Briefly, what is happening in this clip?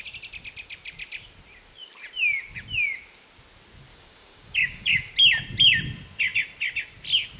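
Grey-backed thrush singing.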